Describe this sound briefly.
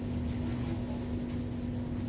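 Crickets trilling steadily at a high pitch, over a low steady hum. A few faint clicks of eating by hand from a plate come through.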